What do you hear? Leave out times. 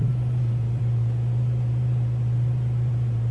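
A steady low hum with a faint hiss, the background noise of the narrator's microphone and room while nothing else sounds.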